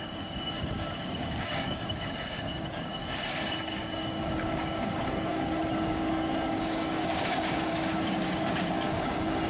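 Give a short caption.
Class 66 diesel-electric locomotive, with a two-stroke V12 engine, passing slowly at low speed while hauling hopper wagons.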